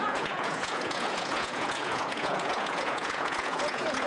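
Audience applauding: many hands clapping in a dense, steady patter.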